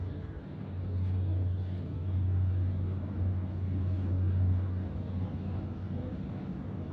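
Low, steady mechanical droning hum, the background hum of a nearly empty airport terminal, swelling a little between about a half and four and a half seconds in.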